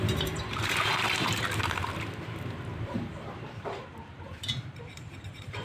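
Common hill myna bathing in a bowl of water: a burst of rapid splashing and wing-fluttering about a second in, lasting about a second, then a few faint single clicks.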